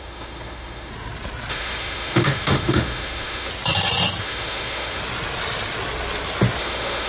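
Frying pan of saltfish, onions and sweet peppers sizzling as boiled ackee goes in, the sizzle building about one and a half seconds in. A few sharp knocks and clatters come from the pan about two to three and a half seconds in.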